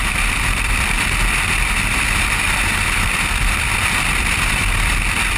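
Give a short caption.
Steady wind and tyre noise of a vehicle driving at speed on an asphalt road, picked up by a GoPro HD Hero2 mounted on the outside of the vehicle beside the front wheel, with a deep rumble underneath.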